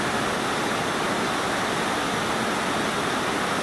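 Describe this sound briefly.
Steady loud rush of falling water from the Vloman Kill falls.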